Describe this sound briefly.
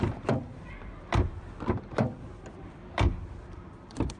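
Knuckles knocking on the outer metal panel of a car door, about a dozen sharp knocks at uneven spacing, some in quick pairs, to test how solid or hollow the door sounds.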